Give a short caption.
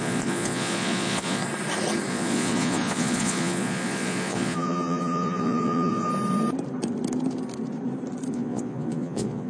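A metal scraper scraping shattered glass and adhesive off the metal back housing of an iPhone 12 Pro, with many small clicks and ticks over a steady low hum.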